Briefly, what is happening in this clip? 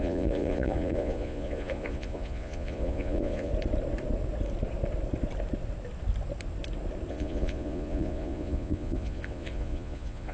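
Muffled underwater water noise picked up by a camera held below the surface while snorkeling: a steady dull rushing and sloshing.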